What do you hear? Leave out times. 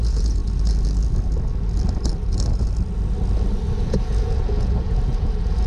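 Wind rumbling on a GoPro's microphone while a racing bicycle is ridden at speed, with irregular light clicks and rattles from the bike over the top.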